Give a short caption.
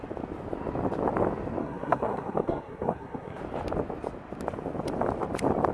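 Indistinct voices talking, with a scatter of sharp clicks throughout.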